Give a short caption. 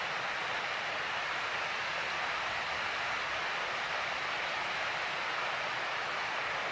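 Steady, even background hiss at a constant level, with no distinct sounds standing out.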